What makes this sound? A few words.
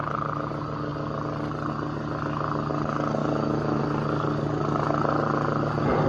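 helicopter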